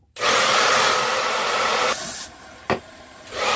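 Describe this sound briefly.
Aerosol hairspray and a blow dryer on a cool, low setting, setting a mohawk section upright.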